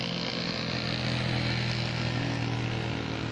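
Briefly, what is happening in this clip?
A vehicle engine running while driving along a road.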